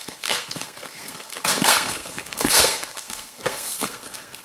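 Cardboard shipping box being opened by hand: packing tape and cardboard ripping and crackling in irregular bursts.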